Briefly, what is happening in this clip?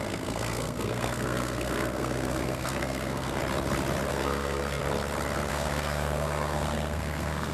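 Cessna 172 piston engine and propeller running close by at low power.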